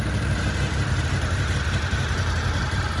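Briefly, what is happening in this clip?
1989 Honda VFR750's V4 engine running through an aftermarket Motad exhaust, cold and just started on the manual choke. It holds a steady idle.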